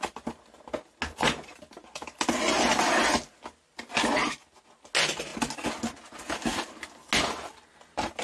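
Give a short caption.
Plantain chip pouches and their cardboard box being handled: short stretches of crinkling and rustling with a few sharp knocks between, and quiet gaps in between.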